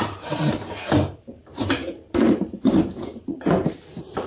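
Plastic airbox cover of a Polaris Sportsman 570 ATV being pressed and worked down onto its airbox: a string of irregular plastic knocks and scraping rubs.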